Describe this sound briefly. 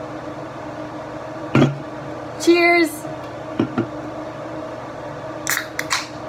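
A steady, even hum runs throughout.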